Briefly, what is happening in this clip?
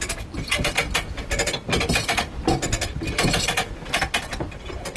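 Hand-operated come-along ratcheting: the pawl clicks in repeated short runs as the handle is pumped, stroke after stroke, with a few brief pauses, while it drags the old boat engine on skids along waxed rails.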